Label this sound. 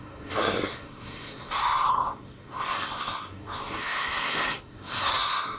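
breathing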